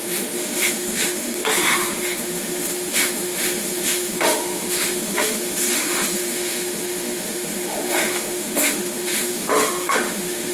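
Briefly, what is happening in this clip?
Wooden spoon stirring and scraping scrambled egg around a cast-iron skillet: irregular knocks and scrapes of the spoon on the iron, a few sharper, over a steady hiss.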